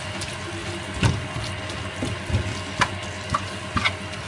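Water running steadily from a kitchen tap, with a few light knocks.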